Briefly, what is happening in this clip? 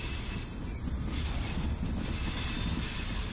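CSX freight train's covered hopper cars rolling past: a steady low rumble of steel wheels on rail, with a thin, high wheel squeal over it.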